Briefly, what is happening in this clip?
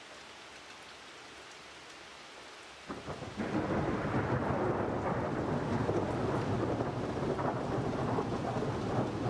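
A thunderclap.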